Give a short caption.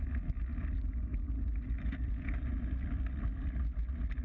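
Mountain bike riding fast over a loose gravel track, heard from a camera on the bike: a loud, steady rumble of wind buffeting the microphone mixed with the rattle of tyres on gravel.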